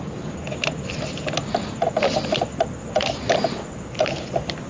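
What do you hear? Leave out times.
Irregular small metallic clicks and scrapes of a screwdriver turning the terminal screws on a GFCI receptacle, with the outlet's metal strap and wires clinking as it is handled.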